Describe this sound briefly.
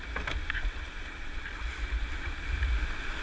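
Whitewater rapids rushing around a kayak, with paddle splashes and water slapping close to the camera.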